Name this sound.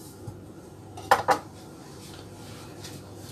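dishes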